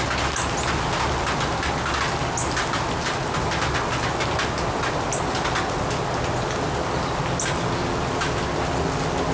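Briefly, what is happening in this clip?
Paintbrush tapping and scratching on a thickly painted canvas in short, irregular strokes.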